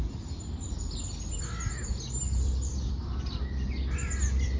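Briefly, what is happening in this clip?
Outdoor birdsong: many small birds chirping and trilling, with a few lower calls here and there, over a low steady rumble.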